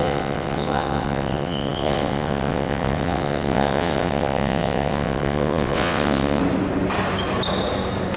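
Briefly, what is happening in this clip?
A badminton rally in a large sports hall: repeated sharp racket strikes on the shuttlecock and shoes squeaking on the wooden court floor, with voices of players and onlookers echoing around the hall.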